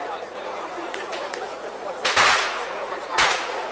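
A large crowd chattering, with two loud bangs: a longer one about two seconds in and a short one a second later. The sound cuts out for an instant just after the start.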